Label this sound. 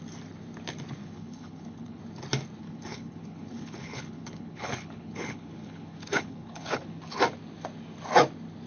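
knife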